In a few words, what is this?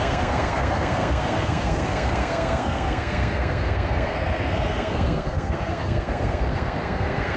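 jet airliner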